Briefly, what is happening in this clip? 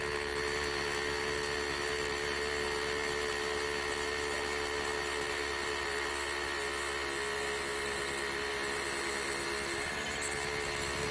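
Parkside cordless hammer drill boring into brick with a masonry bit, its motor running with a steady whine under load.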